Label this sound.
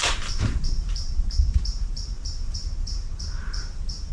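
cricket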